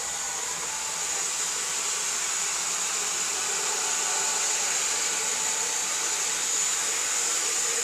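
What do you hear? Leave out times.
Robot vacuum cleaner running as it travels across a wooden floor, a steady whirring with a strong high hiss.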